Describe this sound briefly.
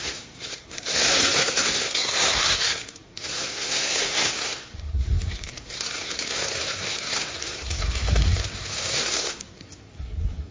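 Cardboard shoe box handled and opened, with scattered taps and scrapes.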